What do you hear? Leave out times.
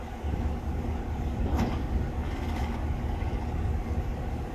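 EMD GP9 diesel-electric locomotive running as it slowly moves a cut of hopper cars, a steady low engine rumble.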